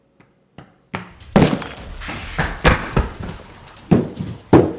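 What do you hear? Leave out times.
Heavy footsteps hurrying down wooden stairs: a few faint clicks.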